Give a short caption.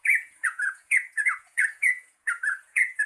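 Yellow-vented bulbul (trucukan) calling.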